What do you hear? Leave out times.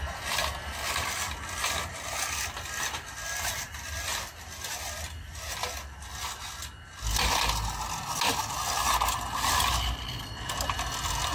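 WPL B-1 1/16 RC military truck driving over paving and a ramp: its small electric motor and gearbox whine steadily under scraping and rattling from the tyres and chassis.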